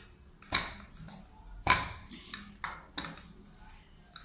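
Metal clinks and knocks as an aluminium pressure cooker and small steel cups are handled and shifted on a stone counter: two louder knocks about one and two seconds in, then several lighter clicks.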